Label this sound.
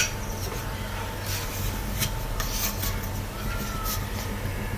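spatula in pan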